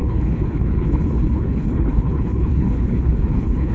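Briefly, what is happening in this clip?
Steady low roar of engines and airflow inside a Boeing 737 cabin on final approach.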